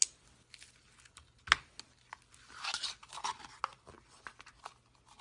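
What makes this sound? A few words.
slime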